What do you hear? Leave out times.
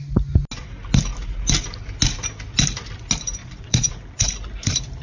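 Knife scraping and cutting the skin of a large fish.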